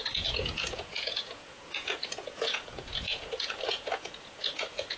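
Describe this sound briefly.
Computer keyboard typing, faint: several bursts of quick keystrokes with short pauses between them.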